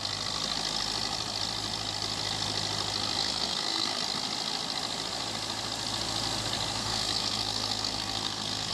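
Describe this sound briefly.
Belarus 510 tractor's diesel engine running steadily under heavy load, driving a threshing machine. A steady hiss from the running thresher sits over the engine.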